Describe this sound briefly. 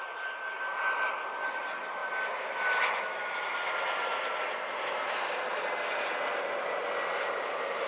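Turbofan engines of an Airbus A321 on landing approach flying past: a loud rushing noise with whining tones that slowly fall in pitch.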